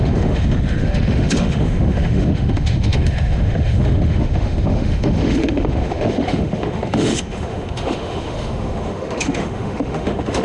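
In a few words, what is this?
wind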